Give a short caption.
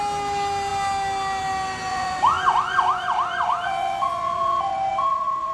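Fire truck sirens wailing.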